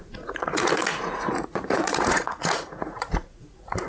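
Clear plastic blister pack being pulled open off its cardboard backing: irregular crackles and sharp clicks of the thin plastic.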